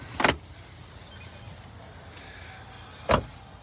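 Two loud clunks over a steady low hum: a 2019 Chevrolet Equinox's rear seatback latching upright about half a second in, then a car door shutting with a deep thud near the end.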